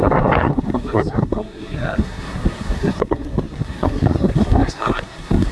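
Wind buffeting the camera's microphone in uneven gusts, with brief voices in the background about one and a half seconds in and again near the end.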